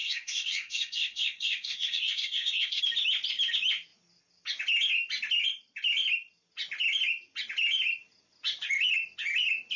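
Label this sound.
bulbul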